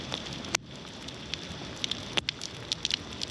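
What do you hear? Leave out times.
Steady rain falling.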